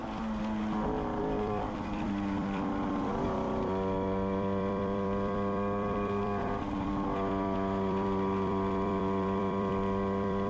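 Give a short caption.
Tomos XL 45 moped's small two-stroke single-cylinder engine with a Tecno Bullet exhaust, running while riding. It holds a steady note, with its pitch stepping down and back up abruptly several times.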